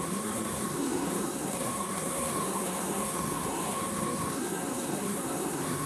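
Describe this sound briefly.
Keihan 8000 series electric train standing at an underground platform, its onboard equipment giving a steady whirring hum, with a faint higher whine that comes and goes.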